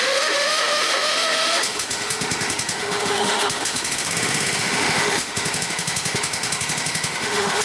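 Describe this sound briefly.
Electric starter cranking a cold 1982 Briggs & Stratton 11 hp single-cylinder flathead engine on choke: a couple of short cranks.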